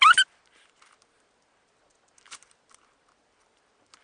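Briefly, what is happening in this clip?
Dog whining in a few short, high-pitched bursts whose pitch bends up and down, with quiet stretches between them.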